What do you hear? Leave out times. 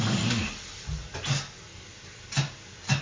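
Intermittent knocks and clatter at bathroom sinks, mixed with short grunts and other brief vocal noises.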